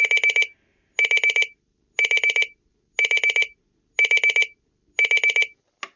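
Grundig clock radio alarm beeping: groups of four quick, high beeps repeating about once a second, six times. Near the end the beeping stops and two short knocks follow as a hand slaps down on top of the clock to silence it.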